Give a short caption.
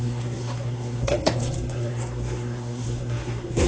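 Steady low hum of an indoor room.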